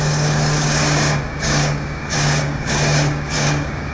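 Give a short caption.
Heavy truck engine running hard.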